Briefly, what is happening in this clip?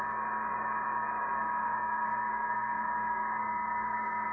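Several PSK31 digital-mode signals on the 20-metre amateur band (14.070 MHz, upper sideband), played through a Tecsun PL-990x shortwave receiver's speaker: steady tones at several different pitches over band hiss.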